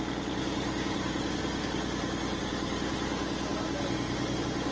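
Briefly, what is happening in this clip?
Fishing boat's engine running steadily, a low drone with a fast, even throb.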